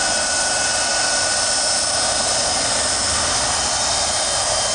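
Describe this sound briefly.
Jet aircraft engines running on the airfield: a steady rushing noise with several high whining tones.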